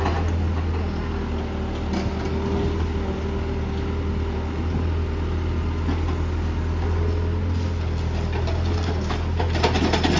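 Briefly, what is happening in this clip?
Mini excavator's diesel engine running steadily while its bucket digs a trench.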